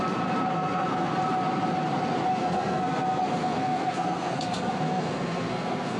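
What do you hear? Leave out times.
Wind whistling around One World Trade Center, which appears to come from the tower on very windy days: a steady two-toned whistle over a loud, steady rush of wind.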